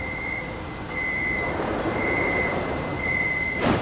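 Metro train door-closing warning heard from inside the car: a high beep repeating about once a second while the doors slide shut, ending in a sharp thump as the doors close near the end, with the beeping going on after.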